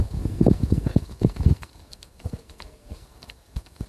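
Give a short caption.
Irregular low thumps and rumbling close to a handheld camera's microphone.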